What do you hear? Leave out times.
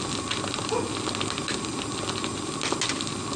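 Blowtorch flame hissing steadily against an egg.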